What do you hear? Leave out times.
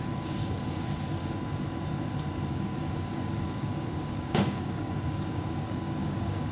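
Hotpoint heat pump tumble dryer running steadily with a continuous low hum.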